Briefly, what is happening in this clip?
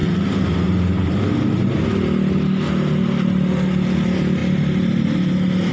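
Motorcycle engine running close by, its pitch rising and falling now and then as it is revved and eased off.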